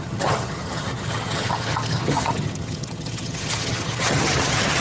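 Sheet of plastic bubble wrap rustling and crinkling as it is pulled away and handled, faint at first and louder near the end.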